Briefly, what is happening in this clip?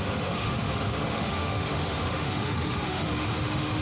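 Modenas NS200's single-cylinder engine accelerating hard through the gears.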